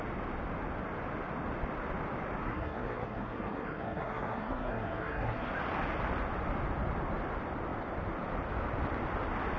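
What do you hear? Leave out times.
Rough sea surf washing in over a shallow stony shore: a steady rush of breaking waves with a low rumble underneath, swelling louder a couple of times as bigger waves come in.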